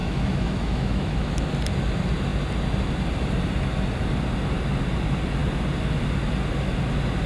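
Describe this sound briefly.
Steady low drone of a large car ferry's engines and machinery heard from the open deck, with several constant low hums over a hiss of wind and moving water.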